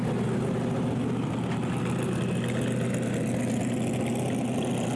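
Prototype race car engine idling loud and steady through its twin exhausts, close up.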